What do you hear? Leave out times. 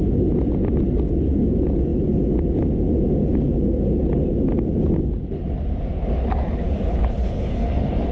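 Moscow Metro 81-740/741 'Rusich' electric train running at speed through a tunnel, heard from the driver's cab: a loud, steady rumble with scattered light clicks.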